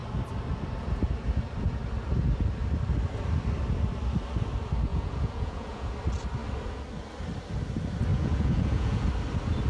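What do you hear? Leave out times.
Wind buffeting the microphone: a rough, fluttering low rumble that rises and falls.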